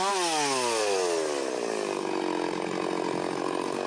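Two-stroke chainsaw, revved once more then released, its engine winding down over a second or so and settling to a pulsing idle.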